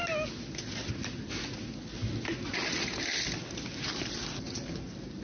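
A baby macaque gives one short squeak just after the start. Scattered clicks and crunching, rustling noises follow, loudest about three seconds in.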